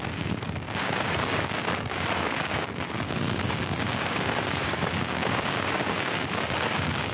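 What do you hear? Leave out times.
Heavy wind buffeting the microphone: a loud, steady rush with a rumble underneath, as from moving fast through open air.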